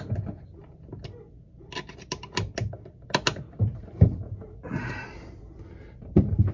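Rosen sun visor mount and its hardware being worked by hand, giving irregular clusters of sharp clicks and light ticks, with a brief rub or scrape about five seconds in. A short vocal grunt from the man comes near the end.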